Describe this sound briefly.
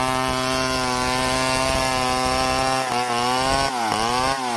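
Two-stroke chainsaw ripping lengthwise along a log.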